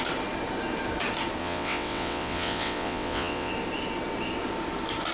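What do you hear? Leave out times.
Computer keyboard keys clicking faintly in short clusters of two or three keystrokes.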